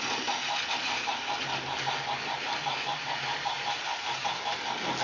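Battery-powered remote-control Thomas the Tank Engine toy train running along its plastic track: the small electric motor and gears whir steadily with a fast, even pulsing rattle.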